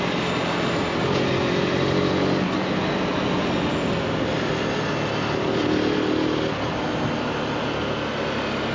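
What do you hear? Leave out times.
Zontes G1's single-cylinder 155 cc four-stroke engine running on the move, over a steady rush of wind.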